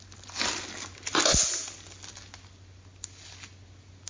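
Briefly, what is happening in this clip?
Hands kneading, pressing and stretching a large lump of pink slime mixed with makeup and glitter: irregular bursts of sticky crackling and tearing, with short quiet pauses and one sharper snap late on.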